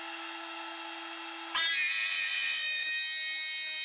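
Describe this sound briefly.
High-speed spindle spinning a 6.5 mm drill bit at 20,000 rpm with a steady whine, a speed the maker thinks may be a bit fast for that size of drill.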